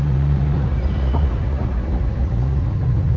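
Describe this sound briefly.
A vehicle's engine runs at low revs on a rough gravel track, with scattered knocks from stones and bumps under the wheels.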